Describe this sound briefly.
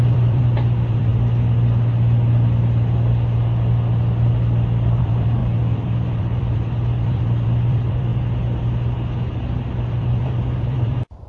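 Nissan Titan's 5.6-litre V8 running steadily with the truck in gear and four-wheel drive, its wheels spinning free off the ground: a constant low hum. The front differential is a mismatched 2.937 ratio against the 3.357 rear.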